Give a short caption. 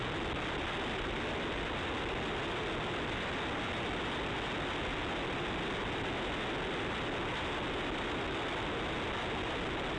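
Loud, unchanging road and engine noise of a car on the move, as picked up by a dashcam microphone inside the car.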